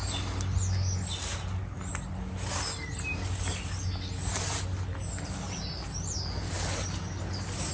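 Small birds chirping repeatedly with short, high, sliding calls, over a steady low hum.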